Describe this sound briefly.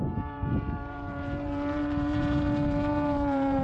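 Yak-55 aerobatic plane's nine-cylinder radial engine and propeller droning overhead.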